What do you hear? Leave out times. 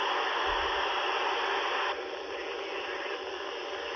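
Hiss of FM radio static from ham radio receivers tuned to the ISS repeater downlink, with no voice coming through.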